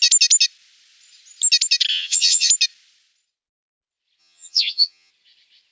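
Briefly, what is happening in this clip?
Small songbirds calling.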